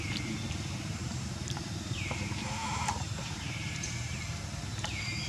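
Outdoor forest ambience: a steady low rumble under a high call that falls in pitch and levels off, repeated about every second and a half. A brief squeak comes about halfway through.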